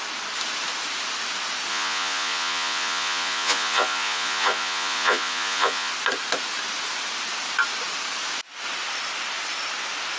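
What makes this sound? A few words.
wooden planks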